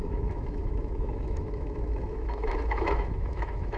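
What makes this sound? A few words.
wind noise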